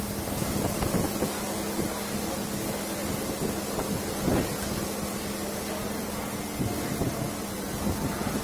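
Wind buffeting the microphone over a steady machine hum that holds one constant low tone.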